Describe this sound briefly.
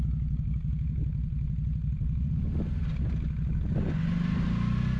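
CF Moto side-by-side buggy being driven: its engine runs steadily under the body's rattles, with scattered knocks.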